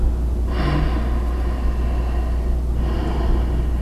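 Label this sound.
breathing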